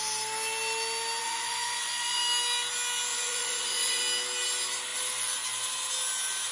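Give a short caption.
Handheld trim router running continuously, its bit cutting slowly into wood.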